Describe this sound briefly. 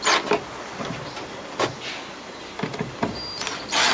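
Cordless drill driving screws into the boards of a small wooden box.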